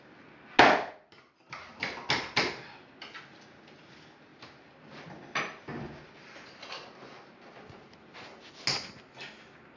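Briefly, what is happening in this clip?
Hand tools and stone pieces knocking and clattering on a stone tub deck during stone installation work.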